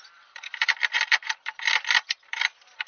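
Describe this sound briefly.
Knife blade scraping and chipping at hardened gypsum plaster.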